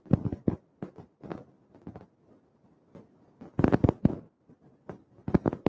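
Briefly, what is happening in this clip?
A woman's voice speaking loudly in short phrases with pauses, harshly distorted and crackling as if overloading the microphone.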